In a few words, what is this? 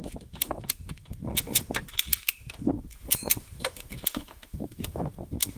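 ratchet strap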